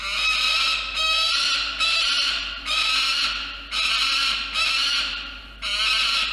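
Male peregrine falcon giving a series of about nine loud, harsh, drawn-out calls, each around half a second long.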